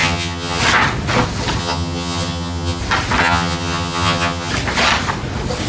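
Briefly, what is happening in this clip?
Loose paper sheets rustling as they are lifted, turned and laid down, several soft crinkles in a row.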